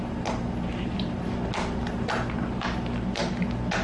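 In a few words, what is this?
slime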